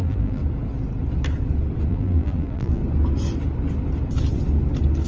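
Steady low rumble of an idling diesel truck engine, heard inside the cab. A few faint clicks of chopsticks against a plastic salad tub come about one and a half, three and a half and four and a half seconds in.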